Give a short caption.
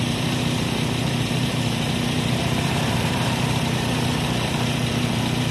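Timberly M100 portable sawmill's engine idling steadily.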